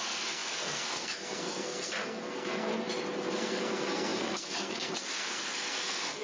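Plastic moulding machine running: a steady mechanical hum with a hiss over it, and a few sharp clanks, one about one and a half seconds in and two more around four and a half seconds in.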